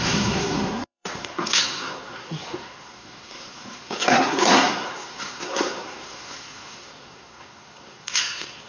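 A low murmur of voices that cuts off abruptly about a second in, followed by a few short rustles and knocks of handling, the loudest about four seconds in.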